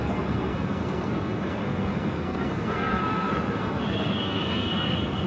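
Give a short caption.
City street traffic.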